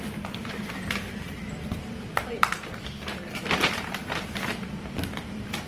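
Rustling and crackling of a shopping bag as hands rummage inside it, in short irregular crackles.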